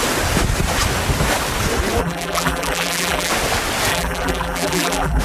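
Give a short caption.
Wind buffeting the microphone over the steady rush and splash of water around a sailboat's hull as it sails fast under spinnaker.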